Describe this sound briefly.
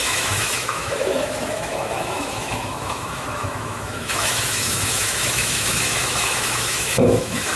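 Bathtub faucet water running while a puppy is rinsed.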